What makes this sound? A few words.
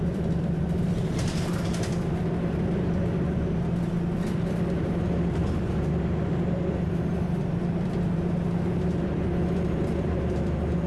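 vehicle interior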